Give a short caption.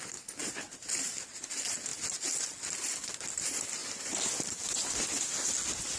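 Walking footsteps rustling and crackling through dry fallen leaves and moss, an irregular run of small crunches.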